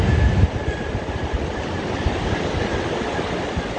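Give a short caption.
Wind buffeting the microphone.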